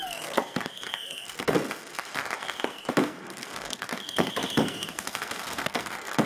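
Consumer fireworks display going off: a rapid run of bangs and dense crackling from bursting aerial shells, with a few short, high, slightly falling whistles. The biggest bangs come about a half, one and a half and three seconds in.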